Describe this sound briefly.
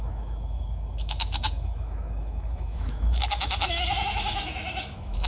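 Goats bleating from a pen.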